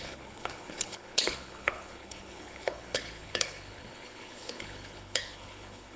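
Wooden spatula stirring egg and vegetables in a stainless steel pot, knocking and scraping against the pot's sides in irregular light taps, more often in the first half, over a soft sizzle from the cooking food.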